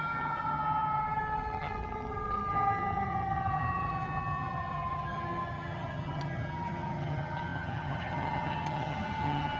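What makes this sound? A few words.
siren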